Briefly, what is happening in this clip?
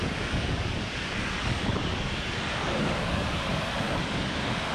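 A tall waterfall pouring onto rocks close by: a loud, steady rush of falling water with a deep rumble underneath.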